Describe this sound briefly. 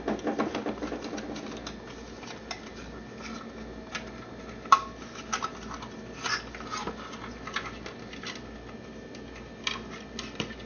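Plastic clicks, knocks and rattles as a GE refrigerator's dispenser housing and control panel are handled and worked out of the freezer door.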